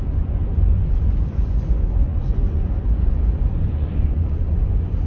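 Steady road noise inside a moving car's cabin: tyres hissing on wet pavement over a deep, constant rumble.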